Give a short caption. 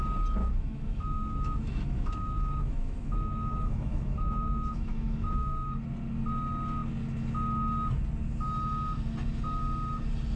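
Cat 323F excavator's diesel engine running steadily, heard from inside the cab.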